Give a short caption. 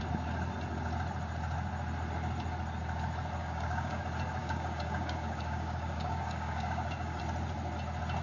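Combine harvester's engine running steadily, unloading paddy through its auger into a lorry.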